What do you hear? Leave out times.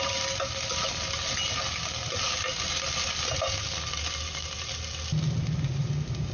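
Garlic and chopped onion sautéing in hot oil in a stainless-steel pot, sizzling.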